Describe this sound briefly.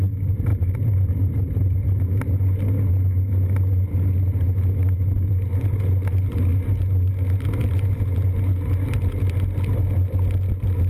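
Loud, steady low rumble of a bicycle riding on wet pavement, picked up by a seat-post-mounted GoPro Hero 2 in its housing: road vibration and wind noise on the camera.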